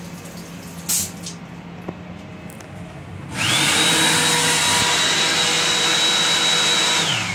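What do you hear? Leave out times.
Built-in hand dryer in an M7 railcar's lavatory sink console.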